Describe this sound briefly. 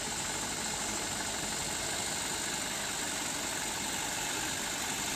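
Diesel engines of sand-laden light dump trucks running as they come down a dirt road.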